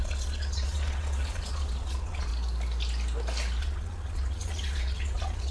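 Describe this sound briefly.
Chicken broth poured from a carton into a slow cooker's crock, splashing and trickling onto the chicken and vegetables inside, over a steady low hum.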